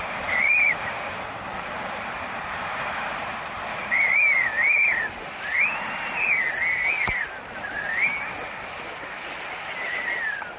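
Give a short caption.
A person whistling a wavering tune in short, rising and falling phrases with gaps between them, over a steady rush of wind and water.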